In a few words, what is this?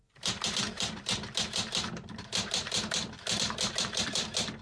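typing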